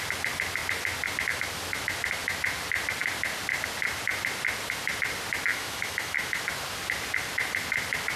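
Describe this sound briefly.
Batrachyla antartandica frog calling.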